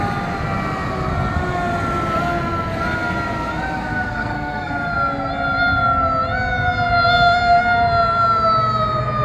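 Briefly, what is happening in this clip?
Fire engine sirens approaching: several siren tones sounding together, each a long wail that falls slowly in pitch, some jumping back up and falling again.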